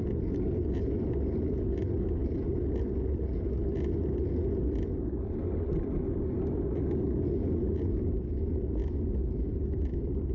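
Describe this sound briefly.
Steady low rumble of wind and road noise on the microphone of a bicycle riding through city traffic, with many small clicks and rattles over it.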